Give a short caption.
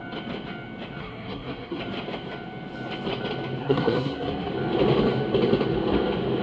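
A Japanese level-crossing warning bell rings steadily while a Ryutetsu Nagareyama Line electric train passes close by, its wheels rumbling and clacking over the rail joints.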